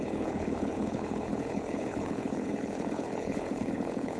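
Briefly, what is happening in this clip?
Turnigy TP31-T 31cc twin-cylinder two-stroke gas engine, swinging a propeller on a test stand, running steadily on its first run with the choke off.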